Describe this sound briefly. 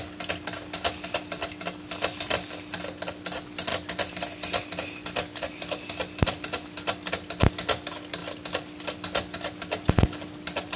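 Cat licking the metal sipper tube of a gerbil water bottle: a quick, fairly even run of light clicks as its tongue works the spout, with a few louder, sharper clicks now and then.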